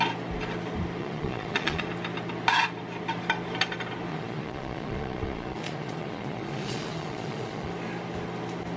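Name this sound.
kitchen utensils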